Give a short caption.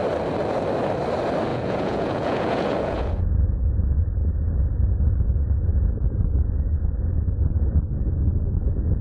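Steady rushing wind noise on a moving action camera's microphone, mixed with traffic from the road alongside.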